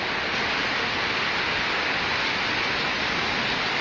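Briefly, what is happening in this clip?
Steady heavy rain falling onto roofs and a flooded courtyard: a continuous, even hiss that does not let up.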